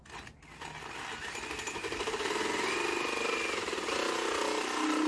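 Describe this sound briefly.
Cordless power drill drilling.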